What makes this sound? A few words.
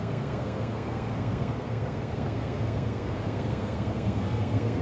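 helicopter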